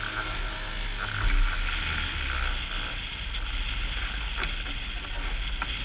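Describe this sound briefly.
Wind buffeting the microphone and water rushing along the hull of a small sailboat under sail in choppy water.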